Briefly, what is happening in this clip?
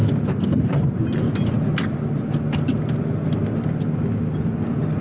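Fuel tanker truck's engine running steadily, heard inside the cab, with scattered light rattles and clicks from the cab.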